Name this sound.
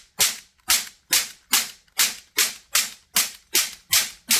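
cap gun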